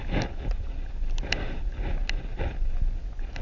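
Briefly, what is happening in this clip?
Shallow water sloshing around a submerged camera: a low rumble broken by irregular sharp clicks and knocks.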